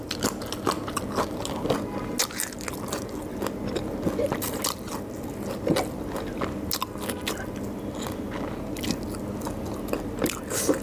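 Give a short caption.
Close-miked chewing of a mouthful of rice and curry eaten by hand, with many sharp mouth clicks and smacks scattered throughout.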